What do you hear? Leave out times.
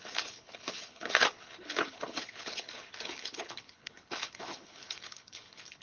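Cellophane wrapping and foil card packs of a Panini WWE Select hobby box crinkling and tearing as the box is opened and the packs handled.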